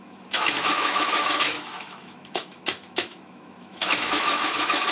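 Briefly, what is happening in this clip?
Lagomarsino Numeria 8723 electro-mechanical calculator adding a string of numbers: a few sharp clicks as the keys are pressed.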